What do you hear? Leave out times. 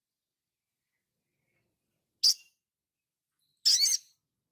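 Male olive-backed sunbird (sogok ontong) singing.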